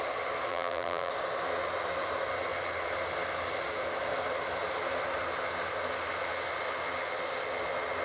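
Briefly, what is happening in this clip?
Four turboprop engines of an Airbus A400M Atlas transport running steadily on the ground, propellers turning: a loud, even drone with steady high tones held at constant pitch.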